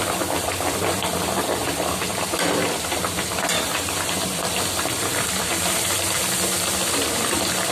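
Sweet wheat-flour puris deep-frying in hot oil in a kadai: a steady sizzle and bubbling. Two sharp knocks about a second apart, a little under two and a half seconds in, from the metal slotted skimmer against the pan.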